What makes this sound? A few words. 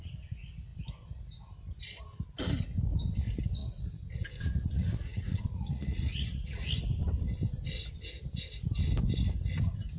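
bird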